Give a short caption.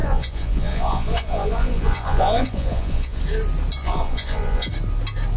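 Tawa chicken being fried in thick masala gravy on a large iron tawa: a metal spatula scrapes and clanks against the griddle again and again while the gravy sizzles, over a steady low hum.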